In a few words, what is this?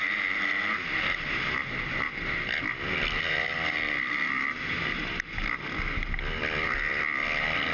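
dirt bike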